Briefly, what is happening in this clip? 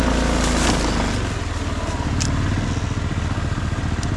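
Motorcycle engine running.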